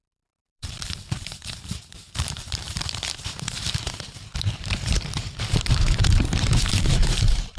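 Crumpled brown kraft packing paper being rummaged through, scrunched and pulled out of a cardboard box by hand: a dense crackling that starts about half a second in and grows louder toward the end.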